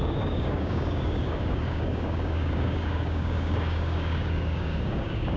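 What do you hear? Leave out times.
Yamaha FZ-X motorcycle's single-cylinder engine running steadily on the move, with wind rushing over the rider's microphone.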